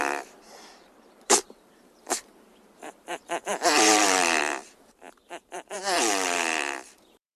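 Great bustard calls: drawn-out calls that fall in pitch, three times, separated by single sharp clicks and runs of quick stuttering pulses. Just before the end, after a brief break, a new call starts and holds a steady pitch.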